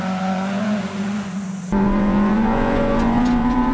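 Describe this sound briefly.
Suzuki Swift rally car engine at high revs under hard driving, heard inside the cabin, its pitch rising and dropping as it shifts gears.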